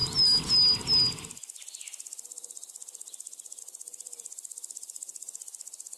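Repeated short, high chirps falling slightly in pitch, about three a second, over a low background. Both stop about a second in, leaving a faint, steady, fast-pulsing insect-like trill, as of crickets.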